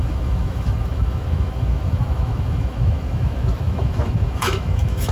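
Steady low rumble of kitchen machinery, with two sharp clicks near the end, the second louder.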